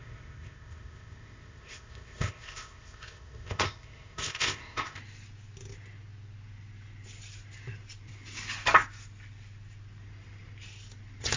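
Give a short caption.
Sheets of patterned paper and cardstock being handled and laid on a tabletop.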